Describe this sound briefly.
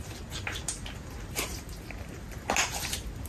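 Slime being squished and worked by hand, making faint sticky clicks and crackles.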